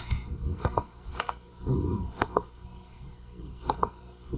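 Computer mouse button clicks, sharp and short, about ten in all, several in quick pairs.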